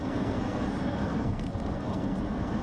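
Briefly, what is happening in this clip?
Steady running noise of a car driving, engine and tyres together, with no changes in level.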